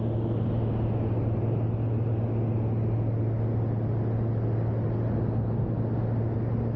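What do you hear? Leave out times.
Van's RV-series homebuilt plane's piston engine and propeller in cruise flight: a steady low drone with rushing air, heard through a wing-mounted camera.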